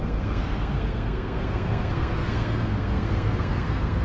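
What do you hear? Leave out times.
Steady road traffic on a wide city avenue: car engines running and vehicles passing.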